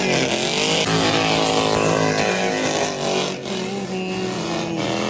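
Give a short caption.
Toyota 3UZ V8 in a sedan revving hard, rising and falling again and again as the car spins donuts, with tyres squealing under wheelspin.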